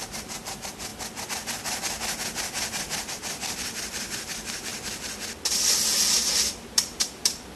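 Cake flour sifting through a fine stainless steel mesh sieve, the hand tapping the sieve at about six light taps a second. Near the end comes a brief louder hiss of flour shaken through the mesh, then three sharp taps on the sieve.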